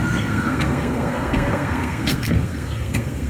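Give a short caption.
A car passing by.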